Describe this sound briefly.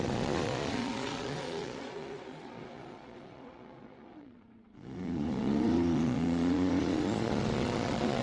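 Ford Mustang drag car launching hard off the line and accelerating down the strip, its engine note climbing and stepping down with each gear change as it pulls away and fades.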